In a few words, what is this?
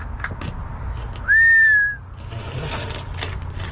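whistle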